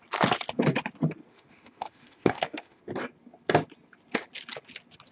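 Plastic wrap and cardboard of a sealed Topps Strata trading-card box crinkling and crackling as it is unwrapped and its lid flipped open, in several sharp rustling bursts: a cluster about half a second in, then single ones near the middle and near the end.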